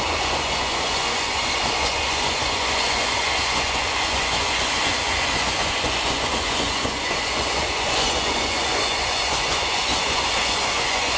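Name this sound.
freight train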